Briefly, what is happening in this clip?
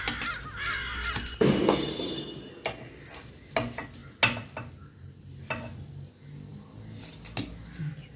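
Crows cawing again and again.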